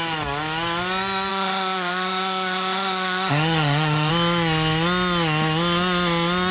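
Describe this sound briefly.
Husqvarna 555 chainsaw, 60 cc two-stroke, revved up to full throttle and held there to drive a Lewis capstan winch pulling a log through snow.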